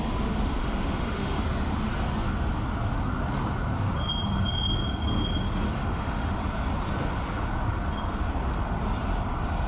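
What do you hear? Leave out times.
Steady city street traffic noise, a dense wash of passing vehicles.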